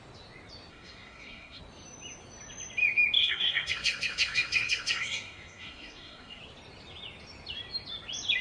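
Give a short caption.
Songbird singing.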